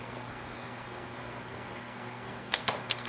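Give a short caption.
Steady background hum, like a fan, with occasional short clicks and rustles as a gel pen and paper are handled on the desk.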